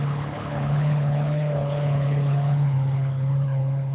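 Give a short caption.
Off-road 4x4 SUV engine running under load, held at steady revs as it pulls through mud and rocks.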